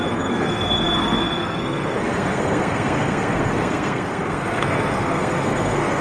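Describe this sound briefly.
Steady mechanical rushing noise of a large assembly hall.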